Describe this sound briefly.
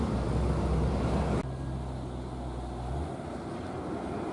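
Heavy diesel trucks passing close by on the road, their engines a deep steady drone over tyre and traffic noise.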